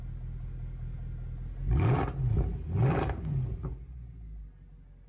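Mercedes-AMG C63 (W204) naturally aspirated V8 idling through its quad exhaust, then revved twice in quick succession about two seconds in, each rev rising and falling, before dropping back to idle.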